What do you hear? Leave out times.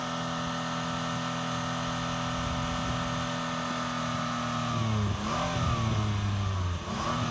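A smoking, crashed Hyundai SUV's engine running at low revs.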